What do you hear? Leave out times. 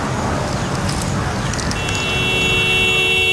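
Car horn held down by a driver slumped over the steering wheel, sounding as one steady two-note tone.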